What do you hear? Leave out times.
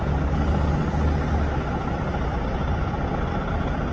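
Fire engine's diesel engine idling steadily.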